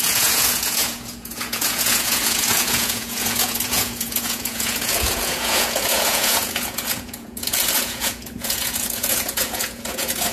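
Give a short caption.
Parchment paper crinkling and rustling as it is handled with bread dough on it and lowered into a Dutch oven.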